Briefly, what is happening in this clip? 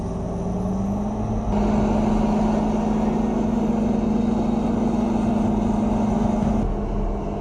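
Crawler bulldozer's diesel engine working under load as the blade pushes earth.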